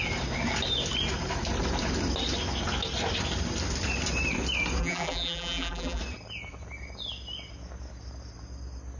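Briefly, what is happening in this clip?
Creamy buttermilk sauce with chicken bubbling and sizzling in a wok, with a metal spoon now and then knocking and scraping against the pan.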